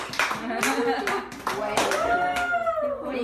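A few people clapping in uneven claps while voices exclaim over it, with one long rising-and-falling cry about two and a half seconds in.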